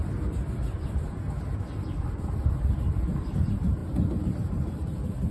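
Hand wet-sanding of a truck's clear coat with 1000-grit paper on a foam block: a soft, damp scrubbing of back-and-forth strokes over a steady low rumble.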